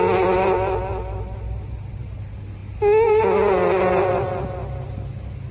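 A sleeping puppy whining into a microphone held at its nose: two long, quavering whines, one at the start and another about two and a half seconds in. Each starts on a held note and then wavers up and down.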